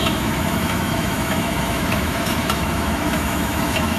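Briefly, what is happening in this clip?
Sweet potato balls deep-frying in a wok of hot oil over a gas burner: a steady sizzle under a steady hum, with a few sharp clicks of the steel ladle against the wok.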